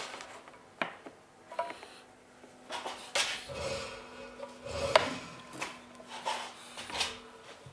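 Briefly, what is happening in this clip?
A metal flip stop being set on a saw-stop fence track and the timber shelf strip shifted against it: a string of separate clicks, knocks and scraping rubs of metal and wood.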